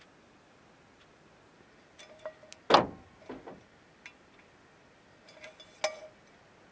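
Metal camping mug and wire hooks clinking as the mug is hung on a clip hanger: a loud clink with a short ring about two and a half seconds in and a second cluster of clinks about five and a half seconds in. A clock ticks faintly about once a second underneath.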